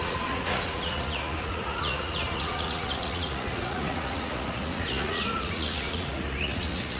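Outdoor background noise with birds chirping faintly: a few clusters of short, quick, falling chirps over a steady low hum.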